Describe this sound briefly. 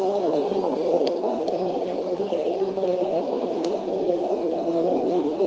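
Steady low rushing noise with a faint hum under it, and a few faint high ticks.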